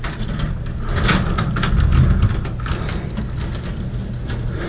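Irregular clicking and rattling of wires and plastic push-in wire connectors being handled at a fluorescent light fixture, busiest in the first half, over a steady low hum.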